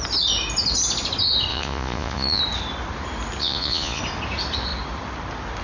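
A songbird singing three short phrases, each a run of quick falling notes, over a steady low background rumble.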